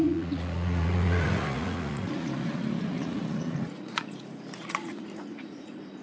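A motor vehicle engine running steadily for about four seconds, then fading away. Near the end there are two sharp metal clinks of a ladle against the pot.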